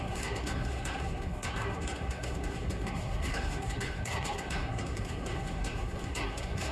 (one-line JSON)
{"title": "La Rochelle, France - Its raining", "date": "2018-05-26 09:20:00", "description": "A constant rain is falling on La Rochelle this morning. Drops make percussive sounds on a metallic bench.", "latitude": "46.15", "longitude": "-1.17", "timezone": "Europe/Paris"}